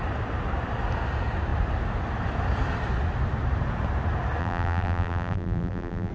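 Steady outdoor background noise, mostly a low rumble, with no distinct events; the higher hiss drops away about five seconds in.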